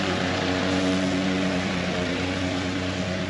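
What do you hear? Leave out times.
A John Deere Z970R zero-turn mower's engine running steadily while mowing.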